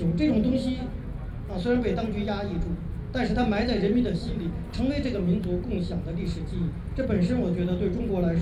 Wang Dan, a leader of the Chinese democracy movement, was one of the most visible of the student leaders in the Tiananmen Square protests of 1989., Sony PCM D50 + Soundman OKM II